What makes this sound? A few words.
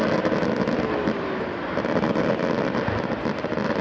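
fireworks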